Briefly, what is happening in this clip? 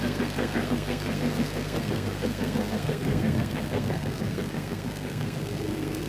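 Steam locomotive working hard.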